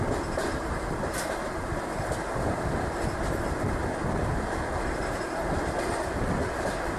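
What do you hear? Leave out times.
DR1A diesel multiple unit running along the line, heard through an open carriage window: a steady rumble and rush of air, with the wheels clicking over rail joints now and then.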